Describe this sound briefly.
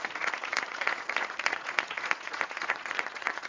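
Audience applauding steadily in a hall, welcoming a guest singer onto the stage.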